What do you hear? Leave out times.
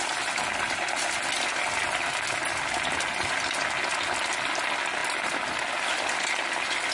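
Spinach vadas deep-frying in hot oil in a steel kadai, freshly dropped in.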